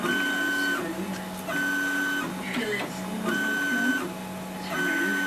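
Stepper motors of a custom-built MendelMax RepRap 3D printer whining as the print head traces the walls of a small thin-walled PLA box: four short runs of a steady pitched whine, about one and a half seconds apart, over a steady low hum.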